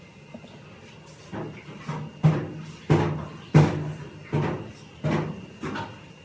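About eight sharp knocks in a row, each under a second after the last, over a faint steady high hum.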